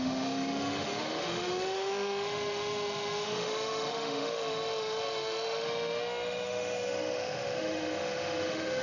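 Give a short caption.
Modified small-block V8 of a 4x4 pulling truck at full throttle while dragging a pulling sled.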